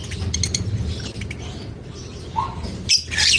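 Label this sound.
lovebird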